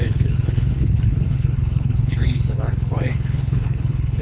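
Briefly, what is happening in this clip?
Steady low rumble of a moving wagon ride, with wind buffeting the microphone.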